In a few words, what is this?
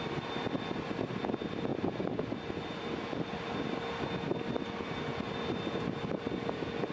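boat engine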